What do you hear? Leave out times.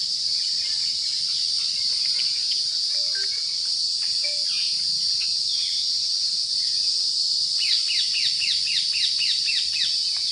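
A steady, high-pitched drone of an insect chorus.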